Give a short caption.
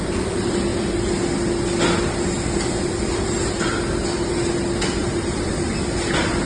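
Steady din of running textile-mill machinery, winding frames and packing conveyors: a constant hum under a loud noisy wash, with scattered light clicks.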